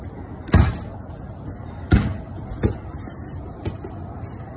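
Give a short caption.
A basketball bouncing on a concrete court.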